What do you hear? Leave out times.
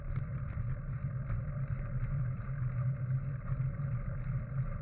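Mountain bike rolling along a dirt and gravel track: a steady low rumble of wind on the camera and tyre noise.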